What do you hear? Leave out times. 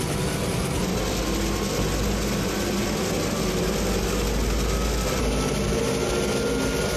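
Motorised treadmill belt running steadily under a motorised Lego Technic 42098 car transporter that drives against it, making a continuous mechanical whir of electric motors, belt and plastic gearing.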